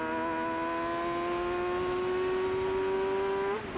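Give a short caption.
Onboard sound of an F1000 formula car's 1000 cc motorcycle-derived engine at racing speed. The engine note climbs through each gear and drops at each upshift.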